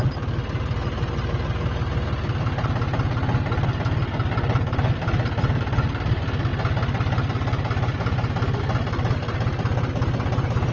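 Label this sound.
tractor engine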